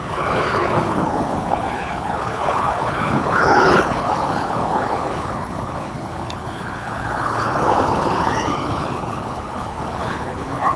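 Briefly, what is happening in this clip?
Electric radio-controlled cars running on a dirt track, their motors and tyres on the dirt swelling and fading several times as they pass near.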